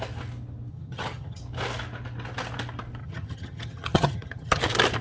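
Rummaging through stored containers and bags: scattered light knocks, clicks and rustling, busier and louder near the end.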